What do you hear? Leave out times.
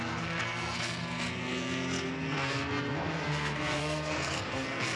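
Formula 1 racing cars' engines revving and passing at speed, their pitch rising and falling.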